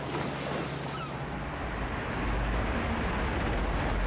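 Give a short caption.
A boat's engine hums steadily over churning water.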